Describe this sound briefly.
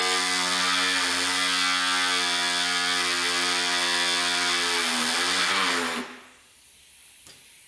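Pneumatic air saw running as it cuts the plastic slats out of a pickup grille, with a steady buzzing tone whose pitch wavers slightly.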